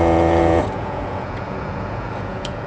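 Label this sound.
desoldering gun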